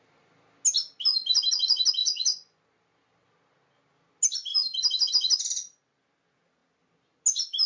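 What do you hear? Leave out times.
European goldfinch singing in short phrases of rapid twittering notes.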